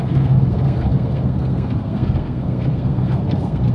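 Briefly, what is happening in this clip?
Engine and road noise inside a moving car's cabin: a steady low hum with tyre rumble.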